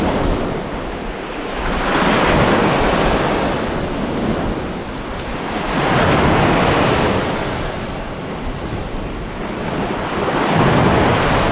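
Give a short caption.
Ocean surf breaking on a beach.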